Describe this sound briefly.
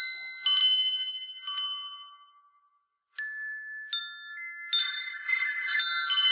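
Copper-tube wind chime, its hammered tubes tuned to a Chinese pentatonic scale, struck by its swinging wooden striker: clear ringing tones that overlap and slowly fade.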